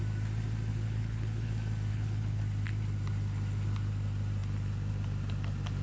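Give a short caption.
2008 Pontiac G8 GT's 6.0-litre L76 V8 starting up through a Magnaflow cat-back exhaust.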